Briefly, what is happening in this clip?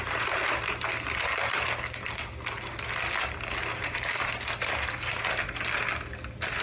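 Packaging wrapper crinkling and rustling as a small package is unwrapped by hand.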